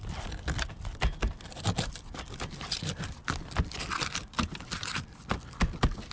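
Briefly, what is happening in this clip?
Years of packed dirt and debris being scraped and pulled by gloved hands out of an old roof valley.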